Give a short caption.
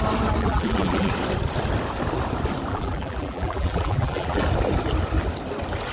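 Small sea waves washing and splashing against a rocky shore, with wind rumbling on the microphone.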